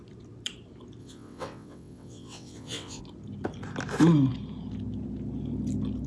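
Close-up eating sounds of a smothered pork chop being bitten and chewed, with small wet clicks throughout. About halfway through comes a short, pitched 'mm' sound of the voice, and a low steady hum runs under the second half.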